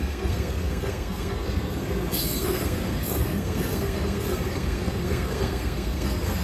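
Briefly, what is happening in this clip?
Freight train passing close.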